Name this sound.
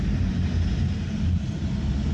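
rumble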